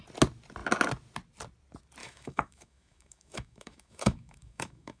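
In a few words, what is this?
slime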